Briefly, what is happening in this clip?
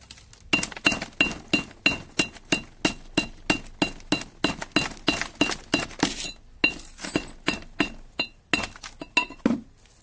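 A metal pestle pounding burned mobile-phone circuit boards in a metal mortar.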